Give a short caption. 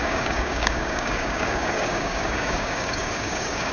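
Steady rush of wind buffeting the microphone and mountain-bike tyres rolling over a wet dirt track at speed, with a few small clicks and rattles.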